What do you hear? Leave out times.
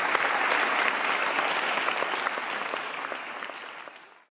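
Audience applauding, a dense patter of many hands clapping.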